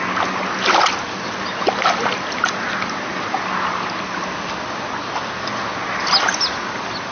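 Calm shallow seawater stirred by a child's hands at the water's edge: a soft, steady wash of water with a brief splash about a second in. A faint steady low hum runs underneath.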